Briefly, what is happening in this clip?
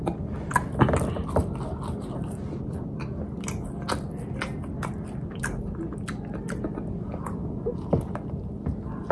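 Close-up chewing of a crispy fried chicken sandwich.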